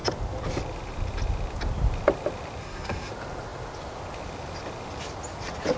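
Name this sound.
wood pieces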